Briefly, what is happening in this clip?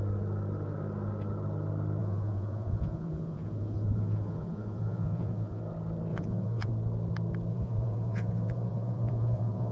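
Piston engines and propellers of a Grumman Widgeon amphibian in flight, a steady, wavering drone as the plane flies past.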